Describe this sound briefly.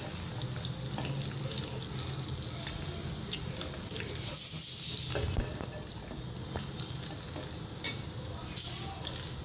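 Beef koftas sizzling in shallow hot oil in a non-stick pan as a slotted spatula scrapes under them and lifts them out, with small clicks throughout.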